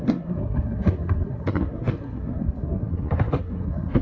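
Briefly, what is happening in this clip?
Aerial firework shells bursting in quick succession.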